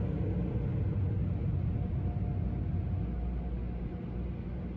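Car wash air dryers blowing steadily over the truck, heard from inside the cab, with a low rumble under a loud, even rush of air that eases a little in the second half.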